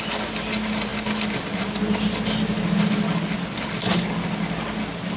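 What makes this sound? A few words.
paintbrush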